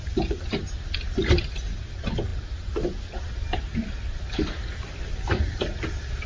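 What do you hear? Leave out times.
Small waves slapping and splashing against a boat's hull at irregular intervals, with wind rumbling on the microphone.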